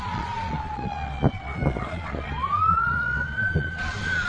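Emergency vehicle siren in a slow wail: its pitch slides down, climbs back up about halfway through, holds, and starts to fall again near the end, over a low engine rumble. A sharp knock about a third of the way in.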